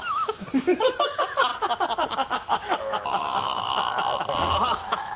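A man imitating a loud stomach gurgle with his voice, a drawn-out wavering "eul-eo-eo-eol, eo-eo-eo-eo" held for about two seconds in the second half, while another man laughs.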